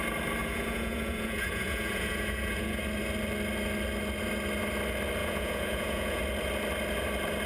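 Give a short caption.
Motorcycle engine of a sidecar outfit running at road speed, its note climbing slowly.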